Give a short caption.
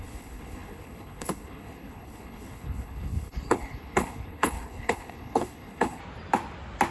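Wood being chopped by hand.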